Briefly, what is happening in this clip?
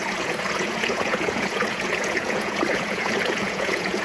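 Small rocky woodland brook rushing and gurgling over mossy stones, running full after a long spell of rain.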